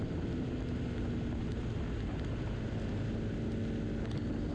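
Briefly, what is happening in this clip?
Motorcycle engine running at road speed under heavy wind rush on the microphone, its pitch drifting up and down with throttle.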